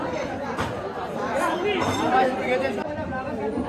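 Chatter of several people's voices talking over one another.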